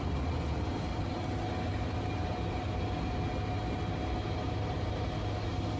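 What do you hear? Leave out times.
Cummins ISM diesel engine and drivetrain of a 2006 Nabi 40LFW transit bus, heard from inside the cabin while the bus drives.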